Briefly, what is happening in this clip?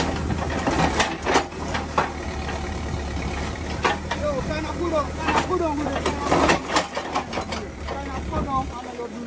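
Backhoe loader's diesel engine running loudly under load, its note stepping up and down as it revs while working stone.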